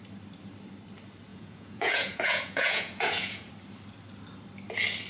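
A metal spoon scraping and clinking against a mixing bowl as leftover chocolate mixture is scooped out: a quick run of about four short strokes about two seconds in, and one more near the end.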